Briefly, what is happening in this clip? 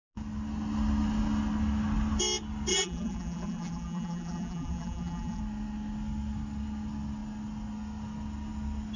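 Car engine and road noise heard from inside the cabin while driving, a steady low drone whose engine hum shifts pitch a few times. Four brief sharp sounds cut through it.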